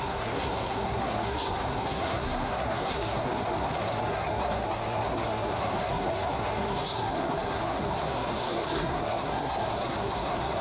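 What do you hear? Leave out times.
ED4MK electric multiple unit running at speed, heard from inside the carriage.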